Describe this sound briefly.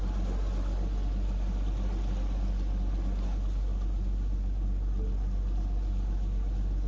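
Harbour ferry's engine running steadily underway, a constant low drone with a hum of steady low tones beneath a rushing haze.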